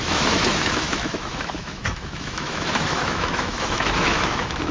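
Plastic tarps covering a car rustling and crinkling, a hissing, crackly noise that swells twice.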